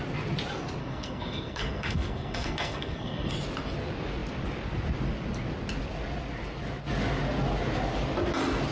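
A fork clicking and scraping against a disposable plate of fried snack, in scattered light taps. A few louder knocks come near the end.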